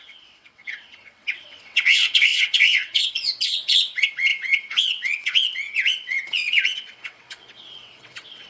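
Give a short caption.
Chinese hwamei (Garrulax canorus) singing: fast runs of varied whistled notes in four long phrases.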